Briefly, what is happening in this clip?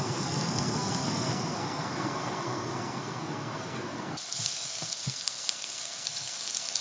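A portable gas camping stove is lit with a sharp click, and its burner flame gives a steady rushing noise.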